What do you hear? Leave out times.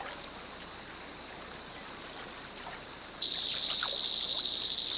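An insect trilling in one steady, unbroken high note.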